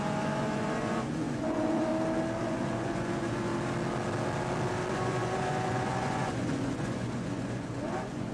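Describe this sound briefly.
Race car's engine heard from inside the cockpit at full throttle.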